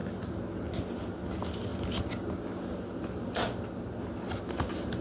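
Tarot cards being handled: a few sharp clicks and taps, the loudest about three and a half seconds in, over a faint low hum.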